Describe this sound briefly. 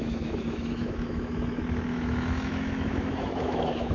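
ATV (quad) engine running steadily as it drives on snow.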